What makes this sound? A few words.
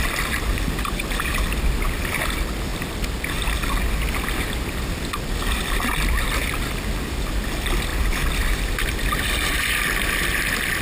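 kayak paddle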